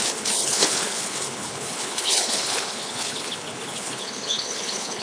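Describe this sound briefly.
Many honeybees buzzing around a screened package of Italian bees.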